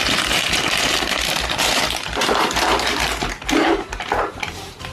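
Clear plastic bag around a coiled HDMI cable crinkling as it is handled and set down on a table, with light clicks and knocks; it grows fainter toward the end.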